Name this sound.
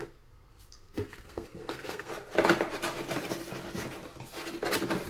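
plastic packaging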